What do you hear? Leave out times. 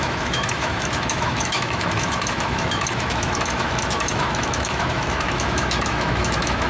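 Wind-driven wooden whirligig running: its spinning propellers whirr steadily while its wooden shaft, gear wheels and figures keep up a rapid, irregular clicking and clacking, including the tap-dancer figure's shoe tapping on its board.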